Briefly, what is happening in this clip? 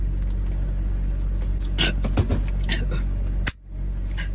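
Steady low hum of a parked car idling with the air conditioning running, under drinking through a straw.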